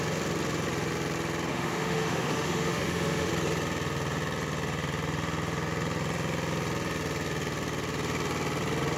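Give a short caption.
Predator stump grinder running steadily, its engine loud and even while the cutter wheel grinds into a large sequoia stump.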